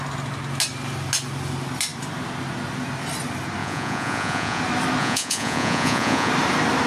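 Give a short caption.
Five or six sharp metallic clinks of steel tongs and iron handled at the forge and anvil, over a steady mechanical hum that slowly grows louder.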